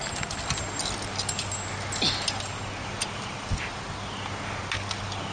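Light metallic clinking and jingling of a fighter's mail and plate armour as it is handled and adjusted, with a few sharper clicks, the loudest about four and a half seconds in.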